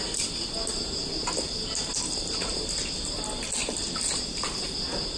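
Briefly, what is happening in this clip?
Crickets trilling steadily and high-pitched in the background, with scattered sharp clinks of a metal spoon against ceramic bowls while eating.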